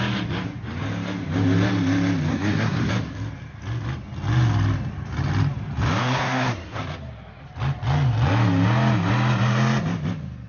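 Monster truck engine revving up and down again and again as the truck drives and spins on the dirt, easing off near the end.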